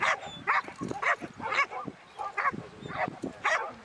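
A Belgian Malinois-type dog barking repeatedly in short, excited barks, about two a second, while jumping up at its handler.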